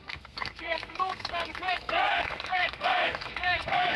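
A group of rugby players clapping and shouting together in rhythm: a string of short, evenly spaced calls with two loud, longer shouts in the middle, as in an end-of-match team cheer.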